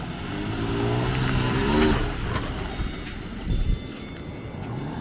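Toyota Tacoma pickup driving on beach sand, its engine note climbing as it accelerates and then dropping about two seconds in. A short low rumble follows just before four seconds in.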